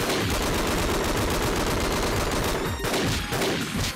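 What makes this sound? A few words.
bangs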